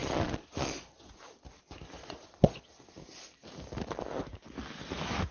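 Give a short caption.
Rustling and crunching of gloves, winter clothing and feet in snow.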